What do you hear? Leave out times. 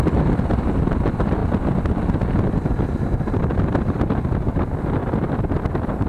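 Motorcycle riding along an open road: wind rushing over the handlebar camera's microphone, with engine and road noise underneath.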